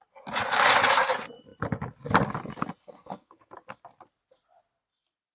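A basketful of tomatoes tipped out of a wicker basket into a large plastic tub: a brief rustling rush, then a string of dull thuds as the tomatoes tumble in, thinning out and stopping.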